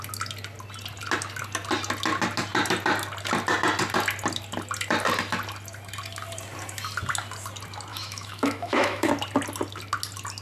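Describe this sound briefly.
Irregular small clicks and taps over a steady low hum.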